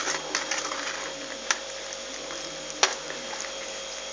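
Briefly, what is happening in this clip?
Hands working rice filling and cabbage leaves in a metal pan: a few sharp clicks and taps.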